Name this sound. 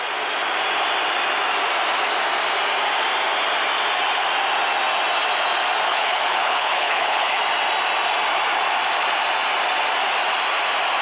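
noise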